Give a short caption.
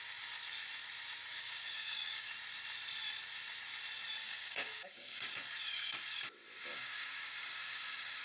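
Motorized Lego Technic drivetrain running with a steady high whir.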